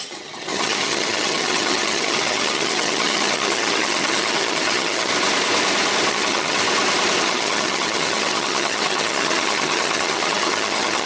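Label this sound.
embroidery machine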